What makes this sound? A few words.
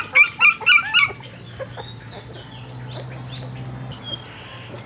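puppy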